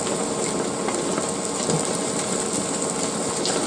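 Egg omelette with tomato sauce frying on low heat in a nonstick pan: a faint, steady sizzle.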